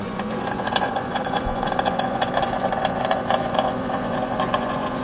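Steady hum of a small portable electric fan running, with a dog panting close by.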